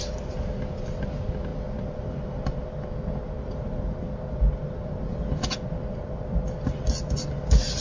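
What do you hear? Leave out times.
Paper handling: planner pages and sticker sheets rustling and sliding, with scattered light taps and clicks, over a steady faint hum.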